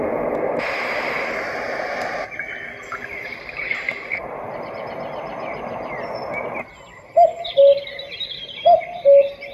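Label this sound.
sound machine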